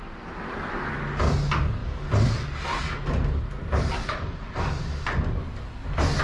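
Glass shower-enclosure door being moved by its handle, giving about six separate knocks and rattles, over a steady low hum.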